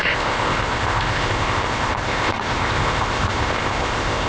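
A steady hiss with a low hum under it, and a handful of light, sharp clicks and taps of small objects being handled, the loudest a little over two seconds in.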